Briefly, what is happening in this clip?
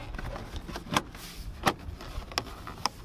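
Plastic interior trim piece being pressed back into place by hand, with rustling handling noise and about five sharp clicks as its clips snap in.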